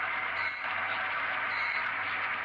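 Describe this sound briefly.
Surface grinder grinding a cast-iron brake disc.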